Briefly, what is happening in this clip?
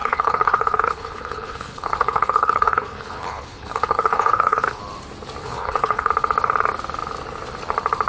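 A frog croaking over and over.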